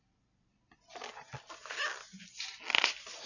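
A hardcover picture book being handled and its page turned: paper rustling in several bursts, starting about half a second in, with a couple of soft thumps.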